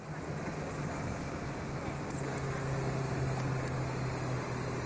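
An engine running steadily at low speed, a low hum that drops slightly in pitch about two seconds in, over outdoor wind and water noise.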